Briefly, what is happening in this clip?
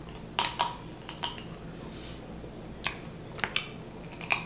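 Snow crab leg shells being cracked and picked apart by hand, a series of sharp, crisp snaps.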